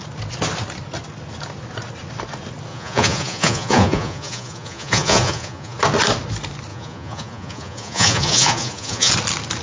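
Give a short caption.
Foil wrappers of 2024 Topps Chrome baseball card packs being torn open and crinkled by hand, in irregular short rips that come in clusters.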